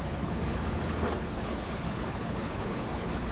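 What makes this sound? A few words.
ship engine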